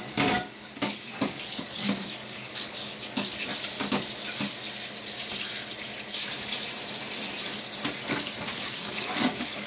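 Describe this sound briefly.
A brush scrubbing a blackened metal pot in a stainless-steel sink: irregular scraping with knocks and clanks of the pot against the sink.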